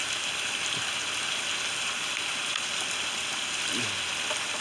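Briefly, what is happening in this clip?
Heavy rain falling steadily, an even hiss, with a few sharp drip-like taps.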